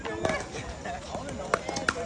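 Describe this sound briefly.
Pickleball paddles striking a hard plastic ball: sharp pops at irregular intervals through the rallies, over background chatter.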